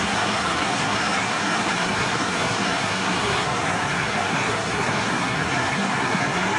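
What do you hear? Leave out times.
Large in-line marine diesel engine running under way in a ship's engine room: a loud, steady machinery din that does not change.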